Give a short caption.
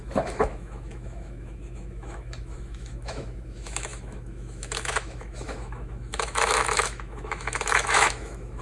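Knife cutting and scraping through a pomelo's thick rind.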